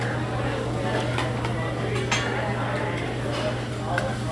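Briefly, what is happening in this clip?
Spoons and forks clinking and scraping on ceramic plates amid background restaurant chatter, over a steady low hum.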